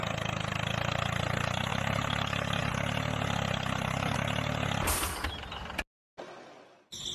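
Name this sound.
tractor engine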